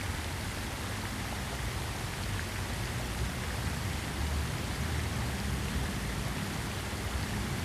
Karlsplatz fountain, Vienna
binaural recording of the big fountain at Karlsplatz
Vienna, Austria, 8 August 2011